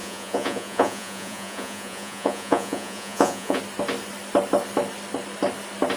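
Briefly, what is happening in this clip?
Felt-tip marker writing on a whiteboard: an irregular string of short taps and scrapes as each letter is stroked on, over a faint steady electrical hum.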